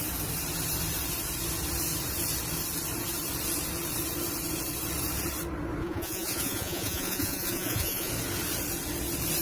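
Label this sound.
spray gun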